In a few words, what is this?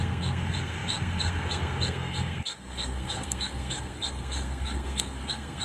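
chirping animal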